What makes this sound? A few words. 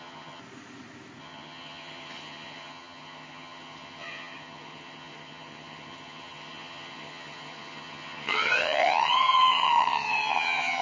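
fire truck siren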